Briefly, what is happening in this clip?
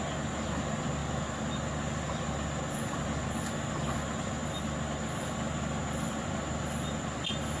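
Diesel engine of heavy earthmoving machinery running steadily.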